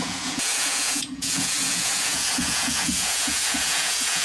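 Gravity-feed airbrush spraying black paint onto small beads in a steady hiss of air, broken off once for a moment a little over a second in and cut off near the end.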